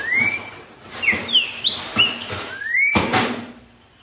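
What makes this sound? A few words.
songbird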